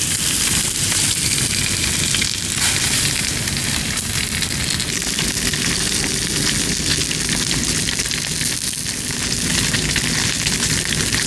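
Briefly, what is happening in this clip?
Whole fish frying in a shallow metal pan over a wood fire.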